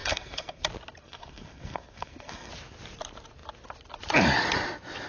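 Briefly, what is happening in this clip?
Scattered light clicks and knocks of a bolt-action Lee-Enfield rifle being handled and fumbled.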